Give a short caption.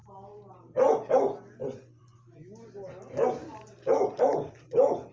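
A dog barking: about seven loud barks in two quick runs, with softer yips just before.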